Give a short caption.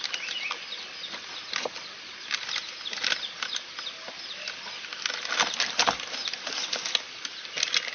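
Chickens clucking on and off, with rustling and light clicks from handling leaf strips and fish as they are tied onto a bamboo drying pole.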